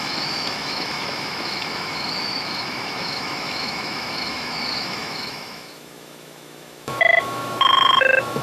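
Steady outdoor night hiss with a high chirp repeating about twice a second, cutting off about six seconds in. Then a telephone rings in a quiet room, one double ring near the end.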